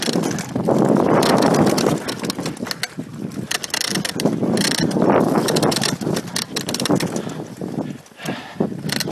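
Mountain bike descending a bumpy dirt trail at speed: tyres on dirt and the bike rattling over roots and bumps, in uneven swells of noise with many sharp clicks.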